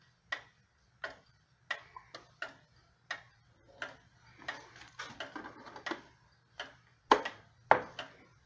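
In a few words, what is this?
pendulum clock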